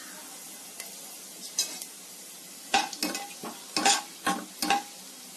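Whole spices sizzling softly in hot ghee in a pressure cooker. About halfway in, a perforated metal ladle stirs them, scraping and clinking against the pot several times.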